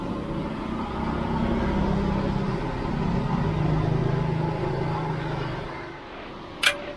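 A motor vehicle's engine running close by, swelling and then fading away as it passes, its pitch dropping partway through. A single sharp clack near the end.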